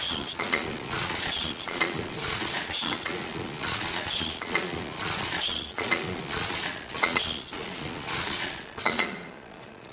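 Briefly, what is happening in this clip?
Ultrasonic mask ear-loop welding machine with a folding and counting conveyor in automatic operation: a rhythmic cycle of rapid mechanical clacking from its pneumatic actuators.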